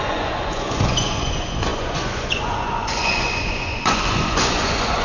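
Badminton rackets striking shuttlecocks: several sharp cracks, the loudest about four seconds in. Short high squeaks of shoes on the court mats come between them.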